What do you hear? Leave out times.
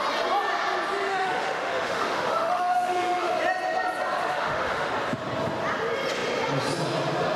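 Several voices shouting almost without pause, echoing in a large hall, with a few short thuds among them.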